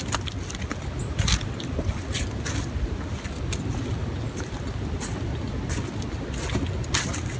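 Footsteps crunching through dry fallen leaves on a woodland trail, irregular steps about a second apart, over a low steady rumble.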